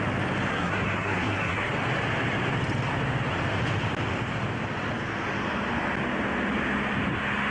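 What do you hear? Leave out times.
A vehicle running steadily: a low engine hum under an even rushing noise.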